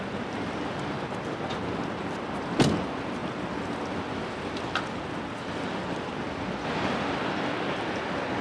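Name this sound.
car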